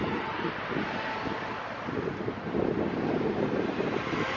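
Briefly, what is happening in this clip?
Outdoor road-traffic noise with vehicles swelling past and fading, over a steady hum.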